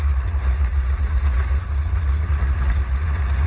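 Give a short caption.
Racing kart engine running hard at speed, heard from a camera mounted on the kart; the engine note drops and picks up again a few times through the lap.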